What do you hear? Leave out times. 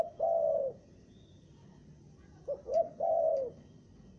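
Spotted dove (tekukur) cooing over and over.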